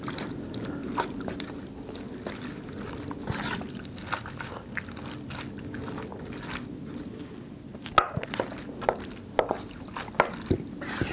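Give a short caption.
Close-miked eating of a saucy spicy seafood-noodle stew (jjamppong jjageuli): wet, liquid mouth and utensil sounds with many small clicks, and two longer, louder noisy swells in the later part.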